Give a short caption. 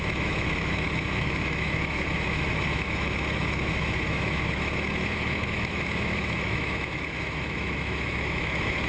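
Nine-cylinder radial engine of a propeller trainer aircraft running steadily in flight, heard from inside the cockpit together with propeller and wind noise.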